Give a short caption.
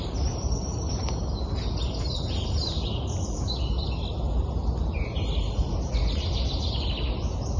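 Woodland songbirds singing: many short chirps and trills overlapping throughout, over a steady low background rush.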